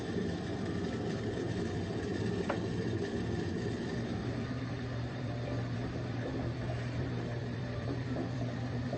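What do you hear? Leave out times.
A small motor's steady low hum, running without change.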